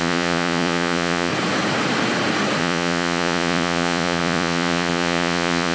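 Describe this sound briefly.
Shifen Waterfall's wide curtain of water pouring over a rock ledge: a steady roar of rushing, crashing water.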